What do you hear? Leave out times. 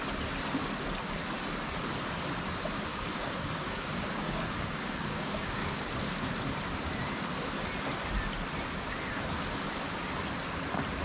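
Outdoor ambience by a flowing canal: a steady high insect drone over the hiss of moving water.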